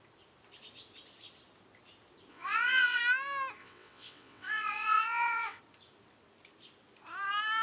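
A cat meowing three times, long drawn-out calls of about a second each, a second or two apart.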